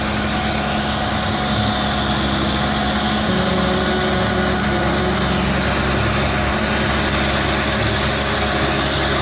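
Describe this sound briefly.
Kubota tractor's diesel engine running steadily as it pulls a rotary tiller through wet mud. It grows gradually louder as the tractor comes closer.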